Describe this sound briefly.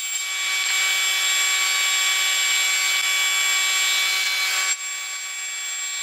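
Table saw running with a steady whine while wood is fed through the blade.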